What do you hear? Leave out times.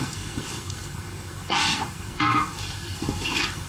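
A spoon knocking and scraping against a metal cooking pot while stirring.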